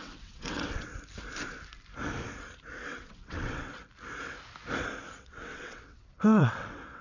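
A man breathing hard and fast, out of breath from exertion, with short hissy breaths repeating about every half second. Near the end comes one loud groan that falls in pitch.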